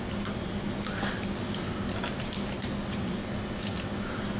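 Light, irregular clicks of TI-30XIIS calculator keys being pressed while working out squares, over a faint steady hum.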